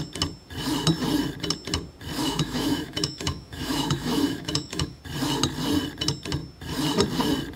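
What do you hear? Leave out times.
Stepper motor turning a safe combination lock's dial back and forth, with a faint repeated rasping whir and small clicks as the dial is driven to the contact points over and over. This is the automated dialer taking contact-point readings while graphing one wheel of the wheel pack.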